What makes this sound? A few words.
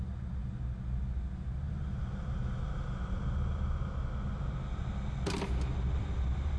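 rumble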